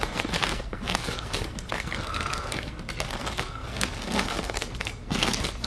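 Paper burger wrapper crinkling and rustling as hands unfold it from around a burger, in irregular crackles, louder briefly near the end.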